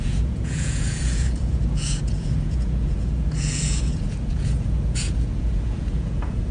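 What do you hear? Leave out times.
Sharpie felt-tip marker drawing on paper.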